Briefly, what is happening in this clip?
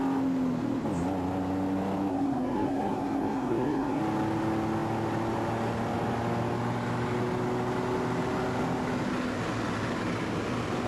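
Ford F-150's 4.2 L V6 through a Flowmaster dual exhaust, running under load.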